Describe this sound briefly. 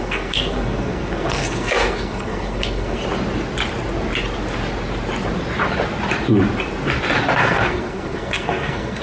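Mukbang eating sounds: chewing and lip-smacking while eating rice, meat and green beans by hand, with scattered short clicks and mouth noises.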